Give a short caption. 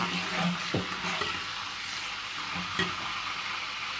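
Cumin seeds and whole spices (black peppercorns, cinnamon, cloves) sizzling in hot oil in a stainless steel karahi, with a metal spoon stirring and clicking against the pan now and then.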